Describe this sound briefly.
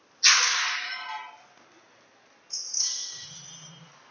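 Ice hockey play in an arena.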